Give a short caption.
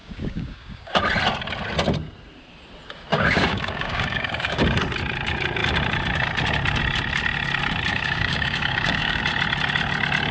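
Johnson 35 hp two-stroke outboard motor being started.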